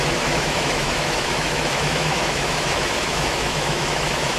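Water pouring over a small spillway close by: a steady, unbroken rushing.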